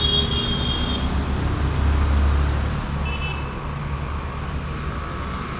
bangalor, karnataka, 24th main street
bangalore traffic noise on a sunday morning - all sorts of cars, busses, lorries, motorbikes and tricycles passing by - hooting every 20 min.
international city scapes - social ambiences and topographic field recordings
Karnataka, India, February 2011